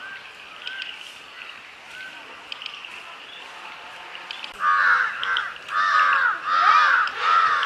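A crow cawing: a few faint caws, then from about halfway through a run of five loud, harsh caws in quick succession.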